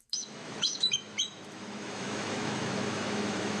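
Recorded bald eagle call played back: a quick run of four or five short, high, chittery notes about a second in, followed by a faint steady hiss of the recording.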